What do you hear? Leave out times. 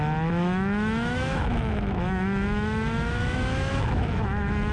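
Lotus Exige exhaust under hard acceleration.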